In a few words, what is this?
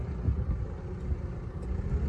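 tractor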